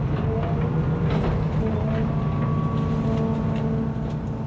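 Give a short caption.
Amphibious Hitachi ZX210 excavator's diesel engine running steadily under a steady whine, with scattered knocks and clanks.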